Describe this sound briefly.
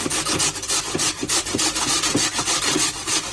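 Raw peeled potato being grated on a stainless steel grater: rapid, even rasping strokes.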